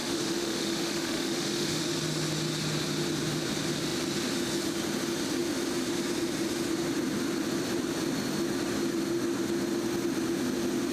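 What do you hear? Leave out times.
Boeing 787 Dreamliner's jet engines running at low taxi power.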